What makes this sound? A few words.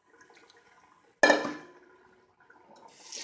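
water tap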